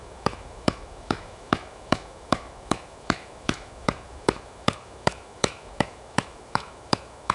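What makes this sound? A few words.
axe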